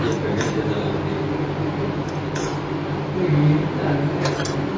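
A metal spoon clinking against a stainless steel cup and bowl a few times as spoonfuls of heated oil are added to a flour mix, over a low steady hum.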